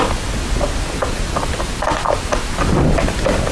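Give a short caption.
Screwdriver turning a faceplate screw into a plug socket.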